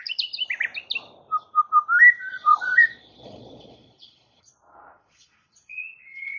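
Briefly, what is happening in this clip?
White-rumped shama singing in short bursts: varied clear whistles and quick chattering trills.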